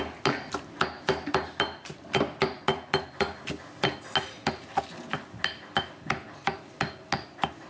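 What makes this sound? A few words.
kitchen knocking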